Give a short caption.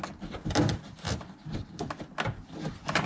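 Handling noises as a thin wire is worked by hand into a car's rubber weatherstrip seal: scattered soft clicks and rubs.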